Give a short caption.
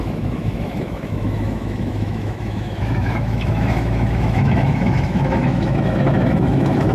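JCB 3DX backhoe loader's diesel engine running steadily as the machine works.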